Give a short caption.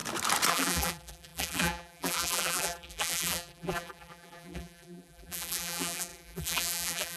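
Foil baseball card packs crinkling and rustling as they are pulled out of a cardboard hobby box and set down in stacks on a wooden shelf.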